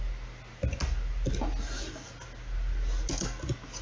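A few keystrokes on a computer keyboard, in two short clusters: about a second in and again a little after three seconds in, over a low steady hum.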